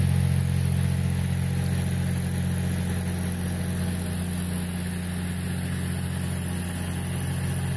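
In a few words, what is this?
truck engine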